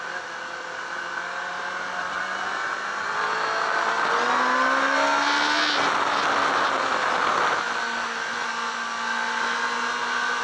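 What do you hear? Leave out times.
Yamaha R6's inline-four engine running on track, recorded on board with wind rushing over the microphone.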